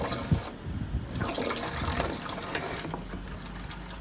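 Water from a garden hose running into a plastic caravan waste water container through its filler opening, with a brief lull about a second in. The container is being topped up with water to dilute the bleach inside it.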